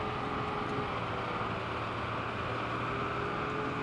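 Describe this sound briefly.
Dresser wheel loader's diesel engine pulling away.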